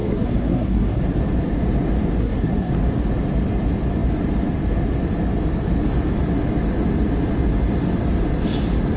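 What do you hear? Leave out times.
Airliner cabin noise during descent: a steady, loud low rumble of jet engines and rushing air, with a few faint ticks.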